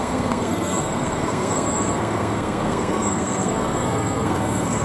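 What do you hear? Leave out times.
Diesel engines of fire trucks running as the apparatus roll slowly past one after another.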